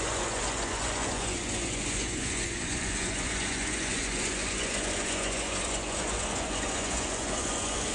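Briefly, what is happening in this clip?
Miniature belt-driven wheat thresher running steadily, its drum and pulleys threshing wheat, with a constant low hum under a broad rushing noise.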